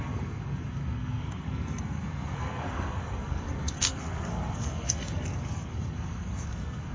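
Steady low rumble, with one sharp click a little past three and a half seconds in and a few lighter clicks about a second later, as parts of a Predator 212cc engine are handled with a gloved hand.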